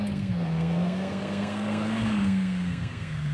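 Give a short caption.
Audi TT 225 hp's turbocharged 1.8-litre four-cylinder, breathing through a single LRS silenced rear-box exhaust, revving up and down over and over as the car is driven.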